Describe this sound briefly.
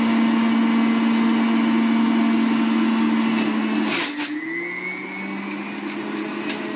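Electric centrifugal juicer's motor running at speed with a steady loud hum and whir.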